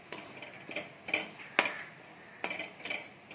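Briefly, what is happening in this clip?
Steel spatula clicking and scraping against a kadai as a thick fried masala with garlic and green chillies is stirred.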